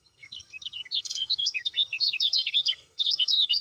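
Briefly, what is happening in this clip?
Kecial kuning white-eye singing: two bouts of rapid, high twittering chirps.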